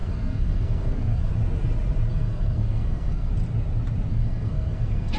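Steady low rumble inside a moving car's cabin: road and engine noise.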